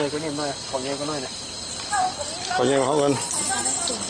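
People talking in short bursts of speech, with pauses between them.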